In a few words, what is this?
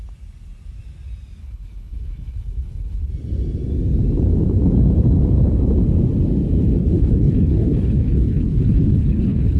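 music intro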